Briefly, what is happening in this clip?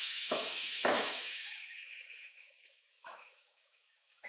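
Diced onion sizzling in hot olive oil in an aluminium pot.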